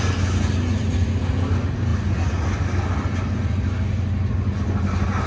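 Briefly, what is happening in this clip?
Freight train of covered hopper cars rolling past over a level crossing: a steady rumble of wheels on rail over a steady low hum.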